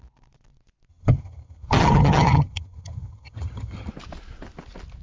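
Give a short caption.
Benelli semi-automatic shotgun firing at a flushed pheasant.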